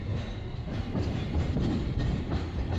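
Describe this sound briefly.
Hankai Tramway Mo351-type streetcar No. 351 (built 1962 by Teikoku Sharyo) rolling slowly past close by through the depot trackwork.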